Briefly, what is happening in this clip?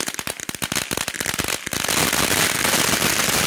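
Brothers Coliseum 500-gram fountain firework burning on the ground: a dense, continuous crackle and hiss of sparks.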